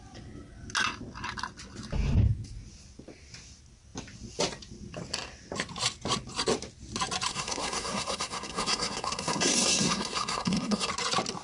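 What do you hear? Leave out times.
Wire whisk beating eggs in a stainless steel bowl: rapid metal tapping and scraping against the bowl, in two long spells.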